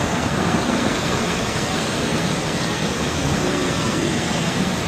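Steady street noise with a motor vehicle's engine running nearby.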